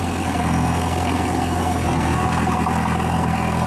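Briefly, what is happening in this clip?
JCB backhoe loader's diesel engine running steadily while the backhoe arm digs through wet mud, with a steady mid-pitched whine over the engine and a few scattered knocks.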